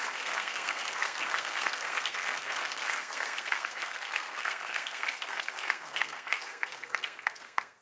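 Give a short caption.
Audience applauding.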